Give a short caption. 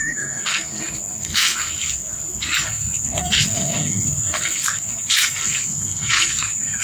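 Outdoor ambience of insects: a steady high-pitched drone, with many short sharp clicks or chirps at irregular intervals.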